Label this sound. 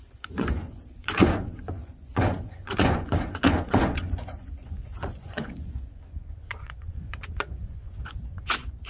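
impact wrench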